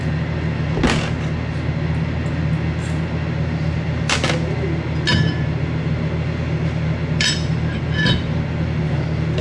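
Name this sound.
metal parts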